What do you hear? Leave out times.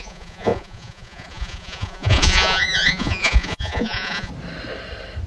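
A woman breathing hard through her mouth from the burn of a Dragon's Breath superhot chilli: two loud, hissing exhales.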